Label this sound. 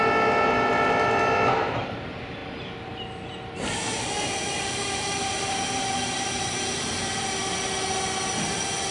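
machinery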